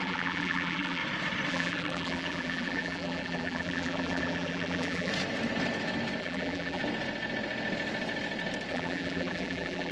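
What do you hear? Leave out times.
Unimog truck's diesel engine running steadily as it drives slowly along a gravel track, heard from inside the cab.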